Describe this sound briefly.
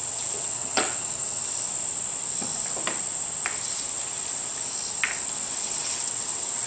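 A paint roller spreading DuraTex roller-grade texture coating over a speaker cabinet, heard as soft hissy passes.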